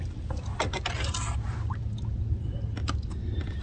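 Handling noise of a kayak and its paddle: a few light knocks and clicks, the sharpest about a second in, over a steady low rumble.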